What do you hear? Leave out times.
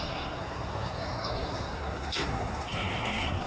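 Several small birds chirping and singing in short phrases over a steady background hiss.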